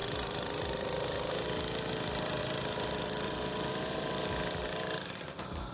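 Petrol-engined post driver running at full throttle, its hammer rapidly pounding a steel stake into the ground. It winds down and stops near the end.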